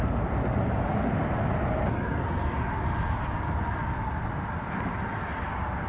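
Steady low outdoor rumble of wind buffeting the microphone and road traffic, with no distinct event standing out.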